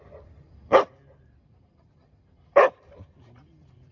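A young dog barking three single sharp barks, the last almost two seconds after the second, at a live crab it has found on the ground.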